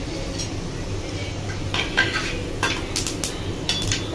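Cumin seeds crackling in hot oil: scattered sharp pops, few at first and thickest from about two seconds in. This spluttering is the sign that the seeds are done and the tempering is ready for the next ingredient.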